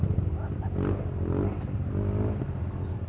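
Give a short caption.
Several dirt bike engines running at idle, with a rev rising now and then.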